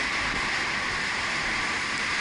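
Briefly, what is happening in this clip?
Steady outdoor hiss, brightest in the upper-middle range.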